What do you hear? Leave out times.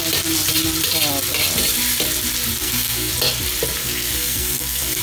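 Oil sizzling in a wok while a metal wok spatula scrapes and clicks against the pan, stir-frying diced carrot and prawns.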